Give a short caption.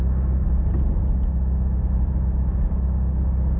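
1954 Volkswagen Beetle's 36 hp air-cooled flat-four engine running under way.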